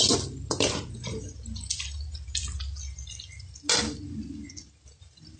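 Perforated steel spoon stirring a thick onion-tomato masala in a metal pot, scraping and clinking against the pot with soft wet squelches. A sharp clank about three and a half seconds in is the loudest.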